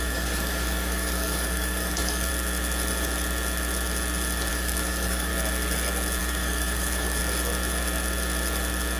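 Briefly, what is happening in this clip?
Steady electrical mains hum over quiet room tone.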